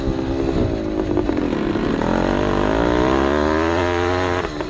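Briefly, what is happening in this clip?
Vintage motocross bike's engine heard close up from the bike itself while racing on a dirt track: the engine note climbs and falls over and over as the rider accelerates and shifts.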